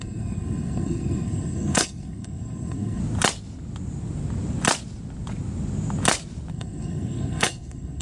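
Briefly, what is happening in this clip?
Beretta Elite II CO2 BB pistol fired in slow single shots.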